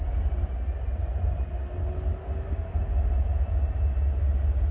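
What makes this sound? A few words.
diesel locomotive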